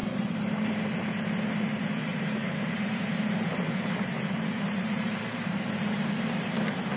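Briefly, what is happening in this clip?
Patrol boat under way at sea: its engines run with a steady low drone, over a rush of wind and water along the hull.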